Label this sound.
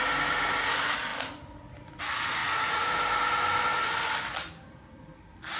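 cordless drill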